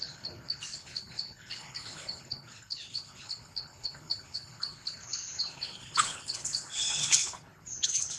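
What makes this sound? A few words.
insect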